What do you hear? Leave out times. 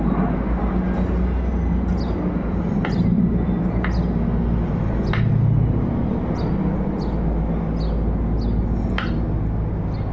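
Kitchen knife slicing soft soya dough on a wooden chopping board.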